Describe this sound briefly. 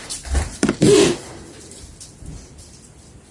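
Fabric rustling close to the microphone.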